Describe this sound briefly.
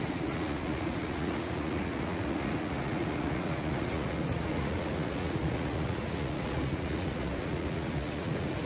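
Canal water pouring over a drop and churning into white foam: a steady, loud rushing.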